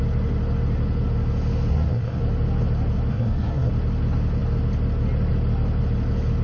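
A vehicle engine idling: a steady low hum that holds even throughout.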